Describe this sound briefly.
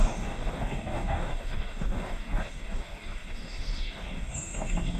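Scraping, knocking and rustling of hands and body on wooden ladder rungs nailed to a tree, picked up close on a body-worn camera during a climb.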